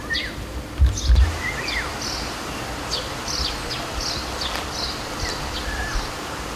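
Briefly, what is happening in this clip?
Outdoor ambience of small songbirds chirping repeatedly, short high chirps with a few whistled sliding notes, over a faint steady hum.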